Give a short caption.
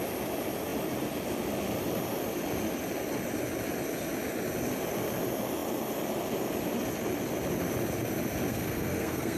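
Handheld gas-canister blowtorch burning with a steady rushing noise as its flame is played over solid ash wood to char the surface.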